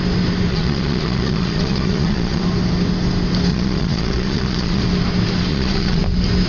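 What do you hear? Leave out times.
Airliner cabin noise while taxiing.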